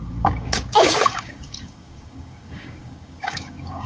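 Water splashing in a plastic basin as a small child's hands slap and scoop in it: a few quick splashes about a second in, the loudest of them near one second, then quieter drips and small splashes.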